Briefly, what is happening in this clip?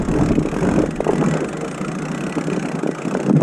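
Mountain bike rolling over a leaf-covered forest trail: steady tyre noise over leaves and roots, with frequent sharp knocks and rattles from the bike. It grows rougher.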